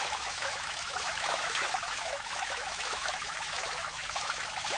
Botanischer Garten, Philosophenweg, Oldenburg - fountain
botanical Garden, small fountain
(Sony PCM D50, internal mics 120°)
Oldenburg, Germany, 26 May